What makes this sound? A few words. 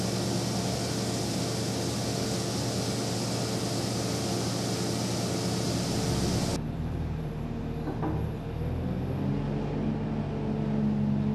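stone saw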